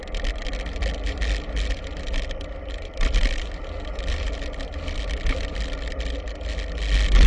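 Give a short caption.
Wind buffeting the microphone over the rolling noise of a BTWIN Triban 100 bicycle's tyres on a dirt and gravel track, with knocks and rattles from the bike over bumps.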